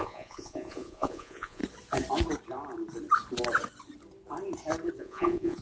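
A small dog chewing a chewy dried sweet potato treat: a run of wet mouth clicks and smacks, the sharpest a little past the middle, with short whimpering sounds in the second half.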